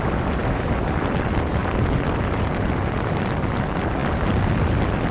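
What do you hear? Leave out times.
A hovering quadcopter heard from a camera hung just beneath its rotors: a steady rushing noise of propeller downwash buffeting the microphone, with no distinct motor whine standing out.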